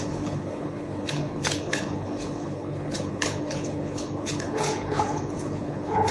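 Tarot cards being shuffled by hand: soft, irregular clicks and slides of the cards against each other, over a steady low hum.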